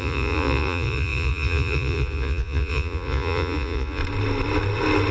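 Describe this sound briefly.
Mountain bike rolling fast on a dirt trail: a steady low rumble of the tyres on the dirt and wind buffeting the bike-mounted camera's microphone.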